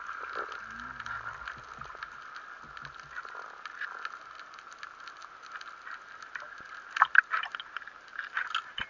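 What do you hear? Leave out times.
Water rushing past an underwater camera as it rises toward the surface: a steady hiss with low rumbles of movement, fading gradually.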